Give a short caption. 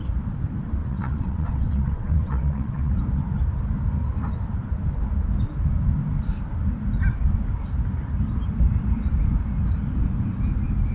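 Waterfowl calling from a group of swans, cygnets and ducks on the water.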